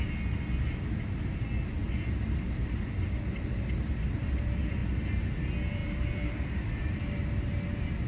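A loud, steady low rumble of outdoor noise with no clear rhythm, with a few faint high tones near the start.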